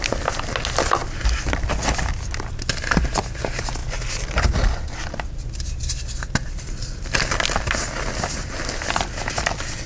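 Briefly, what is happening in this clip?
Blocks of gym chalk being squeezed and crumbled by hand into loose chalk powder: an irregular run of soft, powdery crunches and crackles.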